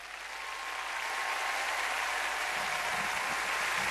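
Arena crowd applauding at the end of a figure skating exhibition program, swelling over about the first second and then holding steady.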